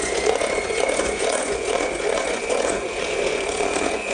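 Electric hand mixer with wire beaters whisking egg yolks and sugar in a stainless steel bowl, the motor running steadily with a high whine that rises slightly in pitch.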